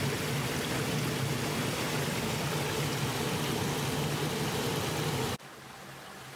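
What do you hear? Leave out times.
A small waterfall pouring steadily over rocks into a stream.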